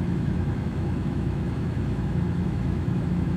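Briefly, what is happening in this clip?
Steady low rumble of a ship's machinery with a faint constant hum, unchanging throughout.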